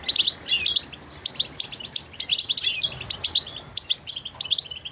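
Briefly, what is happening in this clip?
European goldfinch singing: a long, fast run of high twittering chirps, trills and buzzy notes.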